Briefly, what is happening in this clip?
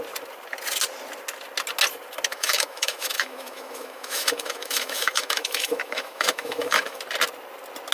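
Flat-pack furniture assembly by hand: scattered clicks, taps and metallic clinks from screws, a screwdriver and metal drawer slides, with wooden panels knocking and rubbing.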